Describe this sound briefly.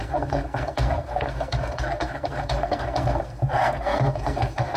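Spoon stirring and scraping thick, bubbling melted gummy candy in a small metal saucepan, with rapid crackling and popping as the sugar scorches.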